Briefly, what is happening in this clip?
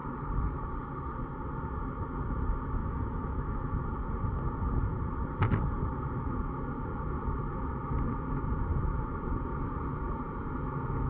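Steady road and wind noise picked up by a camera mounted on a road bicycle riding at about 30 km/h: tyre rumble and wind on the microphone.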